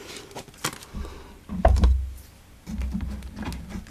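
A person taking a drink close to the microphone: small clicks and taps of the glass or bottle, with low dull thuds of swallowing and handling that are loudest about two seconds in.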